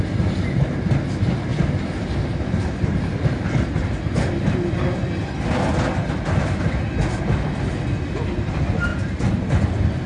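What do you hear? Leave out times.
Container freight wagons rolling past close by: a steady rumble of steel wheels on rail with a run of clicks and knocks from the wheels over rail joints.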